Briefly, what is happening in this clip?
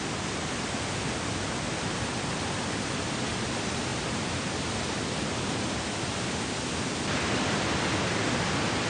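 Sankai Falls, a three-tiered waterfall, with water cascading over rock steps: a steady rush of falling water.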